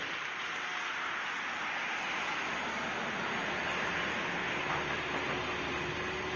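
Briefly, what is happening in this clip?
Excavator's diesel engine running steadily, with a faint whine, as it works. Two sharp knocks break through.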